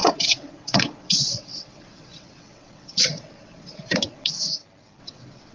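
Osho Zen tarot cards being drawn and laid down on a cloth-covered table: a handful of sharp card snaps mixed with short swishes of cards sliding, ending about four and a half seconds in.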